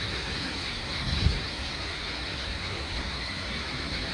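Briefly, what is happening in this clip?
Wind blowing across the microphone in high winds, a steady rushing noise that slowly grows louder.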